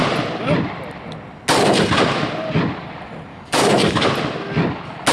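Three rifle shots about two seconds apart, each sharp crack trailing off in a long echo.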